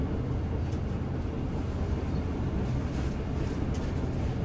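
Passenger train running at speed, heard from inside the carriage: a steady low rumble of wheels on track.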